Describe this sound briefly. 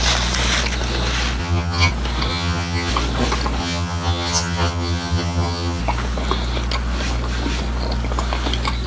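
Chewing and biting of Domino's pan pizza crust, with many small crunchy clicks and mouth sounds scattered throughout, over a steady low hum.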